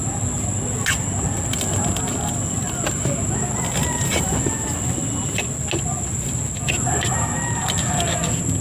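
A steady high-pitched insect drone, with a few sharp clicks of a metal spoon against a ceramic bowl as fruit is prepared. The loudest click comes about five and a half seconds in.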